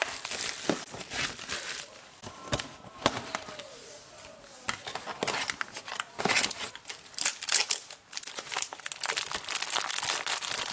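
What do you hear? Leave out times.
Plastic food packaging crinkling and rustling as a self-heating hot pot kit is unwrapped, with small foil and plastic sachets torn open and squeezed out.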